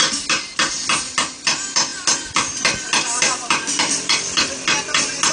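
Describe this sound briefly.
Hand hammer striking a steel chisel to carve a stone slab.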